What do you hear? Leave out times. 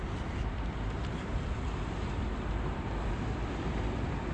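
Steady wind noise rumbling on the microphone, with no distinct clicks or knocks.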